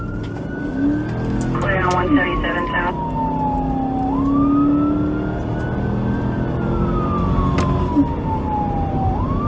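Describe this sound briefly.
Police car siren heard from inside the patrol car.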